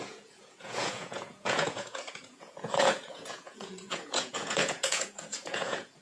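Kitchen utensils rattling and clicking against each other in a utensil holder as they are rummaged through and pulled out, with one sharp knock about three seconds in.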